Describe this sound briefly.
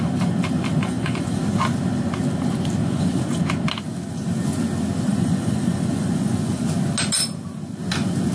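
Silicone spatula scraping and tapping in a nonstick frying pan as mashed boiled potatoes are stirred, with many small clicks and scrapes.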